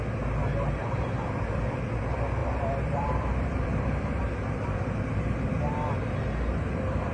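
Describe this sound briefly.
Steady engine and road drone heard from inside the cabin of a moving passenger van.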